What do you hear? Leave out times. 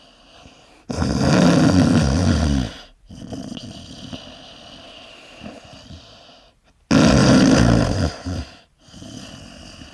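Loud, exaggerated snoring.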